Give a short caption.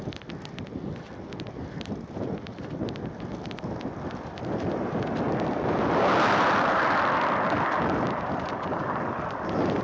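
Wind buffeting a phone microphone on a moving mountain bike, with frequent rattling clicks as the bike rolls over cracked, patched asphalt.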